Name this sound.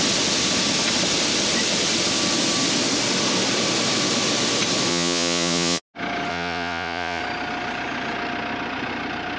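grain auger, tractor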